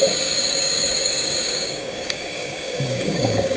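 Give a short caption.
Underwater sound of a diver breathing through a scuba regulator.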